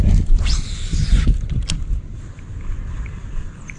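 A cast with a baitcasting reel: the spool hisses briefly as line pays out about a second in, then a single sharp click near two seconds. Wind rumble on the microphone underneath.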